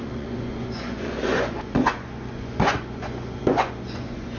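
About five short, sharp taps or knocks, roughly a second apart, over a steady low hum.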